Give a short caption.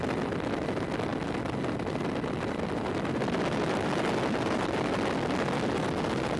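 Steady rushing engine and wind noise of an aircraft or helicopter filming from the air, with a faint steady whine.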